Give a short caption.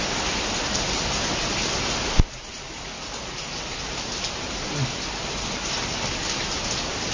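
Steady rain falling.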